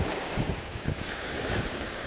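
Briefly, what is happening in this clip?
Ocean surf washing in swells, with wind gusting on the microphone.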